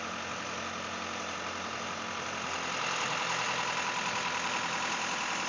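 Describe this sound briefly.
Case 580 CK backhoe's engine running steadily while the backhoe is worked.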